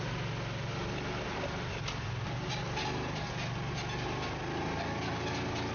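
Side-by-side utility vehicle's engine running steadily as the vehicle drives along.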